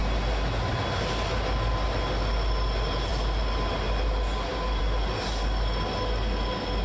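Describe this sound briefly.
Norfolk Southern helper diesel locomotives running light past at close range: a steady low engine rumble with wheels squealing on the rails in thin steady tones.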